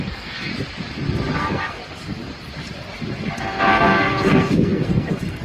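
Two rescue helicopters flying over, their rotor noise a low, uneven rumble mixed with wind on the microphone. A pitched sound rises out of it twice, briefly about one and a half seconds in and louder about four seconds in.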